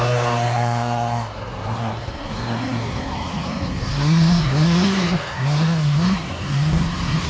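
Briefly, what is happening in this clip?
Mini dirt bike engines revving as several riders pass one after another, the pitch climbing and dropping again and again with throttle and gear changes, with more than one engine running at once at times.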